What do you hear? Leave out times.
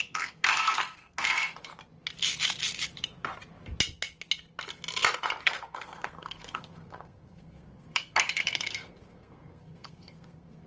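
Plastic toy food pieces clicking and clattering as they are handled and set down on a plastic plate and cutting board.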